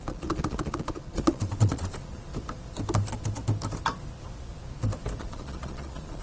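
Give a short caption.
Typing on a computer keyboard.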